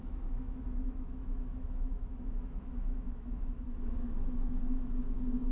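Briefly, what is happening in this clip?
Steady low drone of the ferry's engines and ventilation heard inside the ship.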